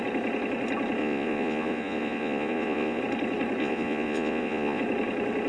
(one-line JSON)
{"title": "sloter meer: boat ride - the city, the country & me: boat ride on the sloter meer", "date": "2012-07-28 15:48:00", "description": "contact mic on hull\nthe city, the country & me: july 28, 2012", "latitude": "52.91", "longitude": "5.63", "altitude": "254", "timezone": "Europe/Amsterdam"}